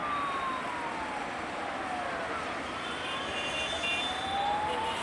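A siren wailing, its pitch falling slowly and then rising again, over a steady noise of passing train and road traffic.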